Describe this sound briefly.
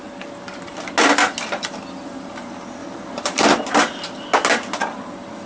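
Tools and small parts being put down and handled on a metal tabletop: a few short clusters of knocks and clatters.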